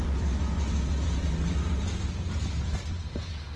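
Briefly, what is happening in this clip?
Norfolk Southern freight train passing close by.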